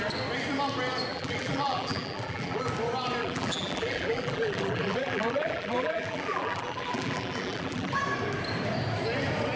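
Youth basketball game in a large gym: spectators and benches talking and calling out over a basketball being dribbled and short, high sneaker squeaks on the court.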